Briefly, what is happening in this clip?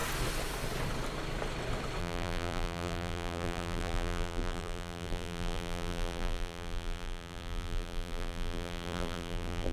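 Honda Talon X-4 side-by-side driving on a dirt trail: its parallel-twin engine running steadily under a loud rush of wind and tyre noise, heard from on board.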